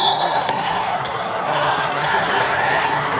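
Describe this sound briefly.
Basketball bouncing on a hardwood gym court during play, amid crowd and bench voices.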